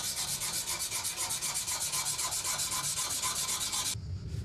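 Steel knife blade being hand-sanded on a flat abrasive stone: a quick, even back-and-forth scraping, about five strokes a second, that stops suddenly about four seconds in. The maker is removing the scratches of the previous grit by crossing the stroke direction.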